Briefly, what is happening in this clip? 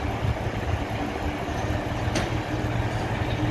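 John Deere tractor engine running steadily at low speed while it tows another tractor.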